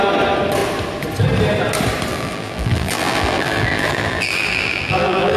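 Badminton rally: sharp racket strikes on the shuttlecock about a second apart, with footwork on the court between them.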